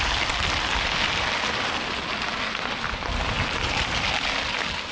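A steady hiss of rushing river water, with a low wind rumble on the microphone.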